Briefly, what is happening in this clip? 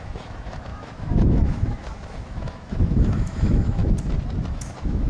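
Footfalls of a large pack of marathon runners on the road: many quick steps overlapping into a continuous patter over a low rumble, swelling a few times.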